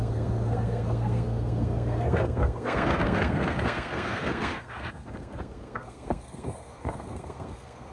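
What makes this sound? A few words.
vehicle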